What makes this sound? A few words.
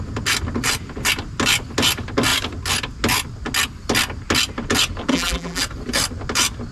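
mechanism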